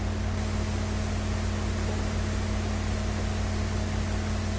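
Steady low hum with a faint fixed tone over an even hiss, unchanging throughout: background noise with no distinct event.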